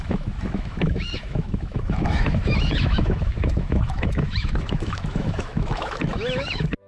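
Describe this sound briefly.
Wind buffeting the microphone and water splashing around a sea fishing kayak, with faint indistinct voices.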